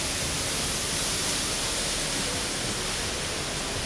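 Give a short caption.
Waterfall, a steady, even rush of falling water.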